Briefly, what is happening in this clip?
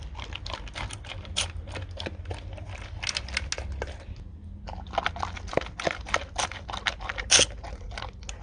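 A dog eating dry kibble from a metal bowl, crunching in an irregular run of sharp bites with a couple of short pauses.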